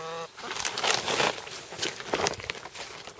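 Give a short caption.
Plastic row cover and cabbage leaves being handled.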